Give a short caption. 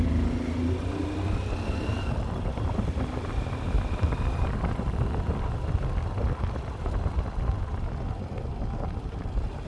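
Steady vehicle engine and road noise.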